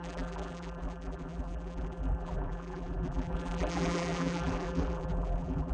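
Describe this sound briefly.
Small surf waves washing in over a shallow sandy beach, with wind rushing over the microphone.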